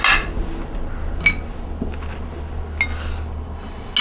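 Crockery and cutlery clinking at a table: a quick cluster of clinks at the start, a few faint taps, then one sharp ringing clink near the end.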